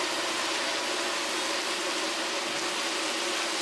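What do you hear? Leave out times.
Minced pork sizzling with a steady hiss in a large aluminium wok, while a metal spatula scrapes and knocks against the pan as it is stirred.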